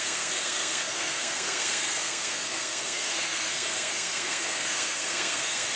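Kase Equipment nine-colour dry offset cup and pail printer running: a steady, loud hiss with a faint hum of a few steady tones underneath.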